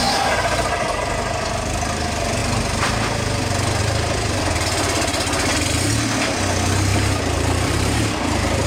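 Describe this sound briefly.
Off-road 4x4's engine running at low revs as it crawls over a rocky trail.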